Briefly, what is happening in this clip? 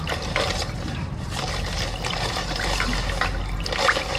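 Hands swishing and rubbing small crabs in water in a stainless-steel bowl, to wash them: continuous sloshing and splashing with frequent small clicks and knocks.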